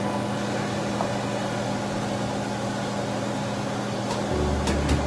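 Steady mechanical hum with an even hiss, with a few sharp clicks near the end.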